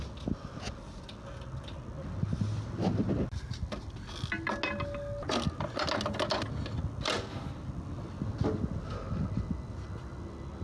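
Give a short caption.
Street background noise with scattered clicks and knocks as an orange Biketown bike-share bicycle is wheeled and handled.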